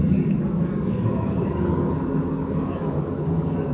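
A steady low rumble of ambient noise inside a themed cave-like queue, with no distinct events.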